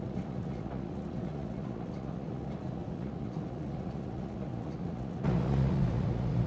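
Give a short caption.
Commercial coin-operated clothes dryers running with a steady machine hum and rumble.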